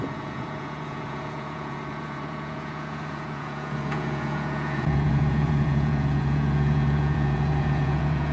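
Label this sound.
combine harvester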